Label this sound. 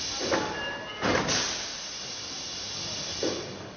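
subway train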